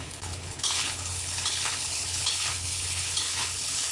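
Egg fried rice sizzling in a stainless-steel wok as a metal spatula stirs and scrapes it, with scattered clicks of the spatula on the pan. The sizzle gets louder about a second in.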